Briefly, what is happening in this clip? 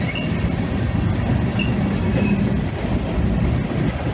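Diesel freight locomotives pass close with a loud low engine rumble.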